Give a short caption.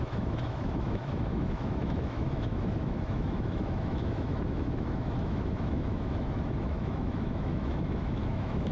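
Loud, steady wind rush buffeting the microphone of a camera on a road bike descending at close to 40 mph.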